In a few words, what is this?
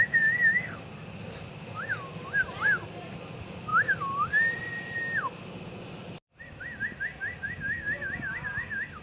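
whistling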